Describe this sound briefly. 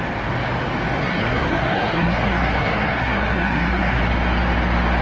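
Great Western Railway multiple-unit train standing at the platform, with a steady hiss of background noise.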